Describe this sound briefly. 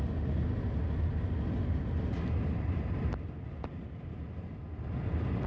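Steady low road and tyre rumble inside the cabin of a moving electric car.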